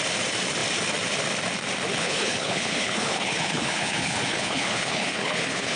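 Blackboxx Nova ground fountain firework spraying sparks with a steady, even rushing hiss.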